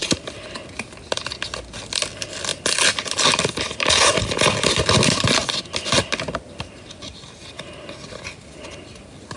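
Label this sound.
packaging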